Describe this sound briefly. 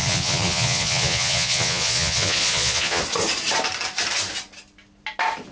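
Hand-cranked homemade chainsaw, its gears driving the saw chain, cutting into a block.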